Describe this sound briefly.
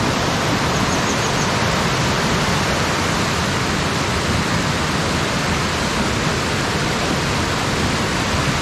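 Fast-flowing river white water rushing steadily and loudly.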